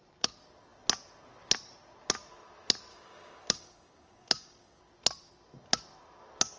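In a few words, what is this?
hammer on wedges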